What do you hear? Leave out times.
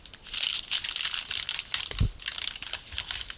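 Soft plastic baby-wipe pack crinkling and rustling in irregular bursts as it is handled and a wipe is pulled out.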